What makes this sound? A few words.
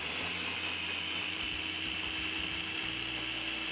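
blender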